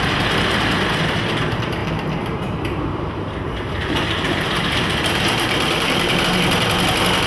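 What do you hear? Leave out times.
Black handwheel sewing machines running and stitching cloth.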